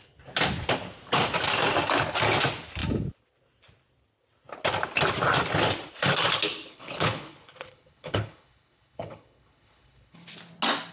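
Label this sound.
metal parts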